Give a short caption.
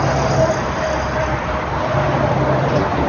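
Motorway traffic.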